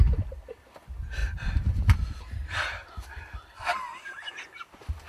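Hard, heavy breathing close to the microphone, its breath puffs hitting the mic as deep thumps: a strong one just after the start and a long run of them about half a second in. A hunter out of breath with excitement just after shooting a deer.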